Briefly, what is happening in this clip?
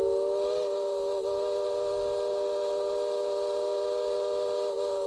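Steam locomotive's chime whistle sounding a chord of several tones in blasts.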